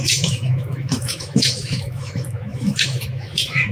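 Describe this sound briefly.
Close-up mukbang eating sounds: wet chewing, lip smacks and the squish of rice and curry being mixed and eaten by hand, as scattered short clicks over a steady low hum.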